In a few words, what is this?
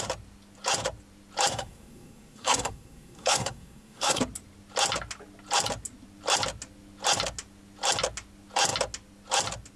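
airsoft gun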